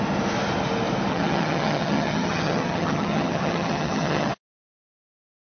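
Steady low drone of a marine engine with a constant low hum under a wide hiss of wind and water, cutting off suddenly about three-quarters of the way through to dead silence.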